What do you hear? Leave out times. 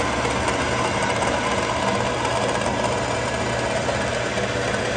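Metal lathe running steadily while single-point threading an Acme lead screw with a carbide insert.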